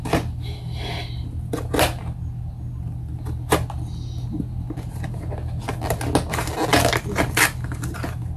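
Scissors cutting through a cardboard carton: a few sharp, separate snips, then a quicker run of snips and cardboard rustling as the cut flap is pulled open near the end.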